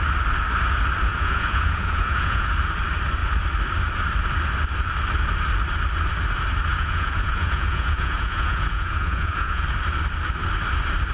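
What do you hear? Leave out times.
Steady wind rush and riding noise from a motorcycle under way, a heavy low rumble with a hiss on top and no pauses, as picked up by a camera on the moving bike.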